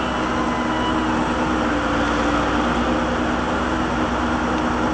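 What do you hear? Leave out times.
Case backhoe's diesel engine running steadily under working throttle, its pitch shifting slightly up and down a few times as the hydraulics take load while it digs and swings to dump soil into a truck.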